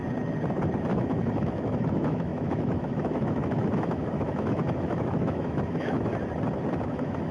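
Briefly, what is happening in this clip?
Bell 206 JetRanger helicopter in flight, its turbine engine and main rotor heard from inside the cabin as a loud, steady noise.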